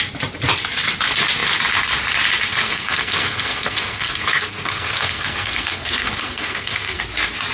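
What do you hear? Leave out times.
Shiny plastic gift-wrap sheets crumpled and twisted in the hands, a dense continuous crackling with scattered sharper snaps, used as foley for the fire of a burning vehicle.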